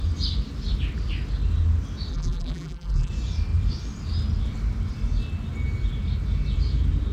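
Small birds chirping in short, falling notes scattered throughout, over a steady low rumble.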